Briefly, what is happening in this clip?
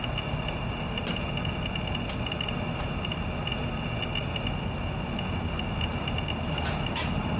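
Steady chorus of crickets trilling.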